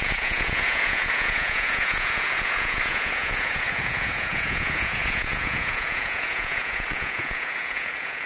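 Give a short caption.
Beef sizzling loudly on a hot cast-iron sizzling plate, a dense steady hiss.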